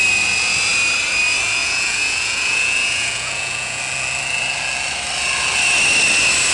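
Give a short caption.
Lite Machines Corona fixed-pitch RC helicopter in flight, its brushless Mega motor and rotors giving a steady high whine that wavers in pitch as it manoeuvres.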